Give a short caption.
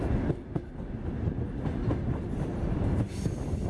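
Passenger train running along the track, heard from aboard: a steady rumble of wheels on rails with a rapid clickety-clack over the rail joints.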